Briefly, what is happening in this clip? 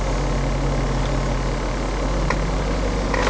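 BMW E53 X5 4.6is V8 idling steadily, heard from inside the cabin, with a few faint clicks.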